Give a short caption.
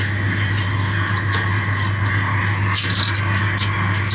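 Soaked raw minced beef squeezed by hand in a mesh sieve: quiet wet squelches with water dripping out, in a few short bursts.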